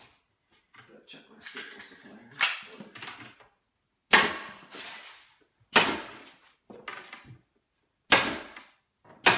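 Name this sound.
staple gun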